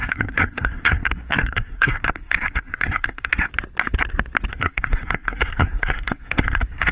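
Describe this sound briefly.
Body-mounted GoPro Hero 3 Black on a running dog's vest, knocking and rattling in quick, irregular strikes with each stride, over a low rumble of wind and rubbing on the microphone.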